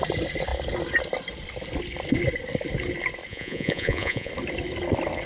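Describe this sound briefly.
Muffled underwater water noise through a diving camera's housing.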